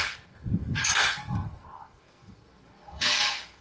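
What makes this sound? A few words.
bangs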